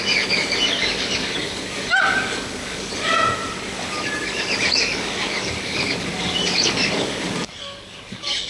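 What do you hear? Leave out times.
Many small birds chirping and calling together in a dense chorus.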